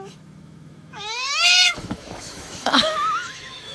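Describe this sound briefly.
Domestic cats in a standoff.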